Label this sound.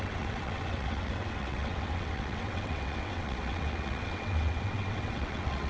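machinery engine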